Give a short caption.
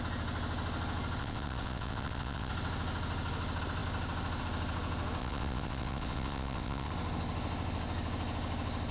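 A steady engine hum, like an engine left running at idle, unchanged throughout.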